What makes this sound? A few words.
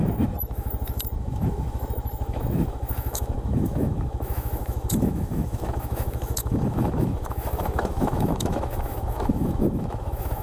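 motorcycle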